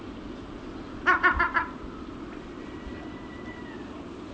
Chickerell Town wakes up
rec 8am sun 5.6.11